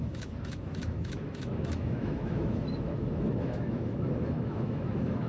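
Passenger train running, a steady low rumble heard from inside the carriage. A quick, even clicking, about three clicks a second, stops about two seconds in.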